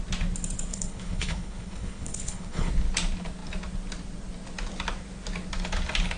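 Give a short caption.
Computer keyboard typing: faint, irregular keystrokes in small clusters as a short line of text is typed.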